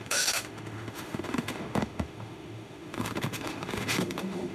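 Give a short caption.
Handling sounds of a cardboard figure box: scattered taps and scrapes.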